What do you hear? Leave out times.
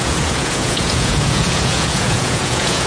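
Heavy tropical downpour falling steadily.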